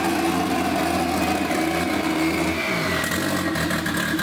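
Car engine running and revving, with a high whine that slowly falls in pitch.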